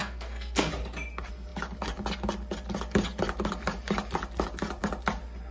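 A metal spoon beating soft, sticky yeast dough in a stainless-steel bowl: rapid, irregular clicks and scrapes of spoon on bowl that stop shortly before the end.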